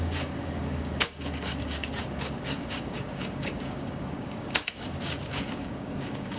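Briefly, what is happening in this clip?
A pizza wheel cutter crunching and scraping through the crisp crust of a pepperoni pizza on a metal pan, many short crackles in quick runs. A steady low hum lies beneath.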